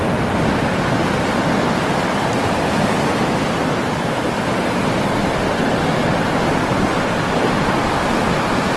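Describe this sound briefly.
Ocean surf breaking: a steady rushing wash of waves and foam, with no single crash standing out.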